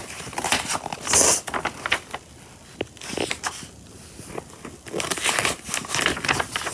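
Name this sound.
book pages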